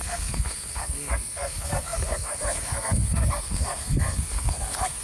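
Dog whining and yelping in a quick run of short, high, rising-and-falling cries, with a low rumbling underneath.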